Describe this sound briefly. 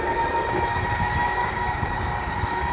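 Electric motors of an SYL-08 V3 electric mountainboard whining under a rough rumble of the wheels rolling over the ground.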